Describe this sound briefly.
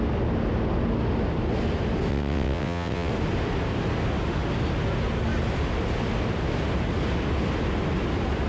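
Ambience of a busy subway terminal.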